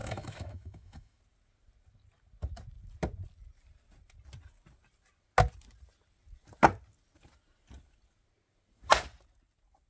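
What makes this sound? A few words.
wood chopping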